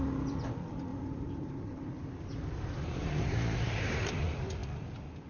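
An unseen motor vehicle's engine running, swelling about three seconds in and then dying away near the end, with a few sharp clicks along the way.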